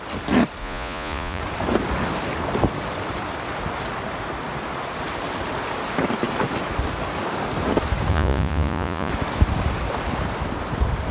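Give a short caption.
River water rushing and splashing over rocks in shallow riffles, heard from just above the surface.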